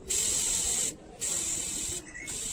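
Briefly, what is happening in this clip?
Airbrush spraying paint.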